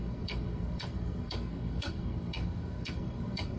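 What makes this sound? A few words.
clock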